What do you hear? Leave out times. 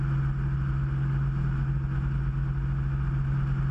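Helicopter in steady cruising flight: the constant drone of its rotor and engine, heard close up from a camera mounted on the outside of the aircraft.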